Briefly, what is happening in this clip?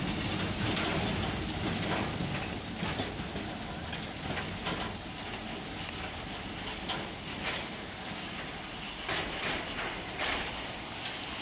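Small 450 mm narrow-gauge mine locomotive rolling away along snowy track: a steady rushing noise with scattered knocks and clanks from the running gear, fading as it goes.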